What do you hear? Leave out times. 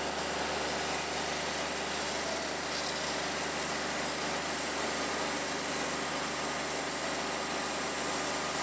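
Wood-Mizer band sawmill's engine running fast with a bright hiss.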